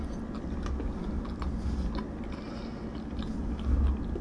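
A person chewing a mouthful of apple pie with a flaky crust: quiet chewing with faint, scattered small clicks.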